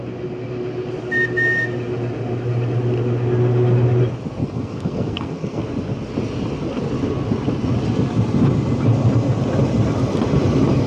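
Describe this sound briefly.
Manx Electric Railway tram approaching and passing close.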